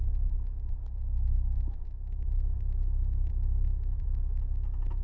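Cessna 172's engine and propeller running at low power while the plane taxis, heard inside the cockpit as a steady low drone.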